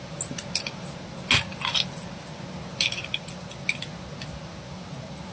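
Small sharp metallic clicks and ticks from handling metal watch bracelet links and pins, scattered irregularly, with one louder click a little under one and a half seconds in.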